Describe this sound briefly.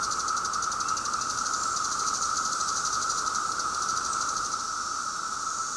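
A chorus of Brood X periodical cicadas: a continuous, even high drone with a fainter, finely pulsed buzzing layered above it.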